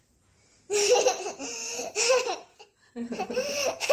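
Young child laughing in two stretches of high, wavering laughter, one starting about a second in and the other just past three seconds, with a short break between.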